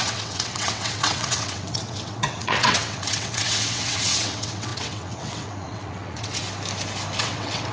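Paper packaging crinkling and rustling as it is handled, with a few sharp crackles in the first three seconds and quieter rustling after, over a low steady hum.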